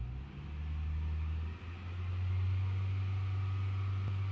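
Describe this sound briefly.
A 2000 Toyota Camry's 2.2-litre four-cylinder engine is revved up from idle and held steady at about 3,000 rpm.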